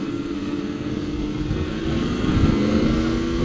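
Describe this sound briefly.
Motorcycle engine under way.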